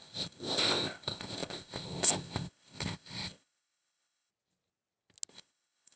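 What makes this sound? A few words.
scraping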